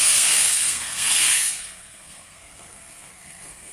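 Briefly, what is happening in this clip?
Steam hissing loudly from the open cylinder drain cocks of LNER A4 Pacific locomotive No. 4498 as it pulls away with its train, clearing condensed water from the cylinders.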